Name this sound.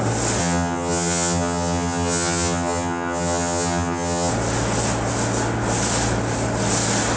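broom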